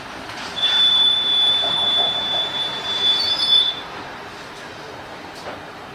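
Tatra T6A5 tram's steel wheels squealing on the rails, one high steady squeal starting about half a second in and lasting about three seconds, over the steady rumble of the moving tram.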